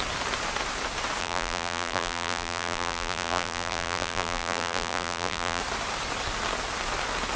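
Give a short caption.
Steady rain falling, a dense even patter of raindrops on the canopy overhead and the ground around.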